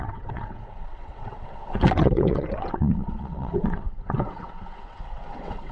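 Water sloshing and gurgling close to the camera, coming in irregular surges.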